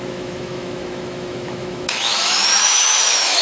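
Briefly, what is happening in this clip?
Biscuit joiner motor running steadily, with a few sharp knocks, while it cuts biscuit slots in the wooden gate rails.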